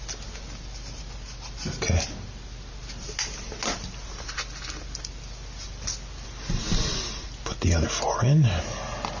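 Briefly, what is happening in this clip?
Plastic battery pack case being handled and screwed together with a small precision screwdriver.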